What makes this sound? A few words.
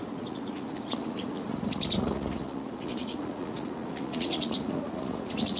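pine siskin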